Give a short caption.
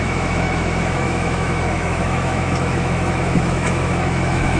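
Erkunt Kısmet 55e B orchard tractor's diesel engine running steadily under load as it pulls a nine-tine chisel cultivator through the soil.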